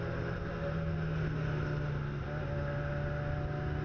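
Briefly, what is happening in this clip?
Engine of a ridden vehicle running steadily under way, its pitch drifting slowly up and down, over a heavy low rumble of wind and motion.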